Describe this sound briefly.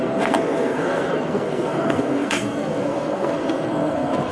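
Steady background hubbub of a busy exhibition hall, with a few sharp clicks or knocks.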